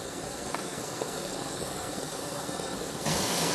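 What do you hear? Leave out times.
A vehicle engine running steadily.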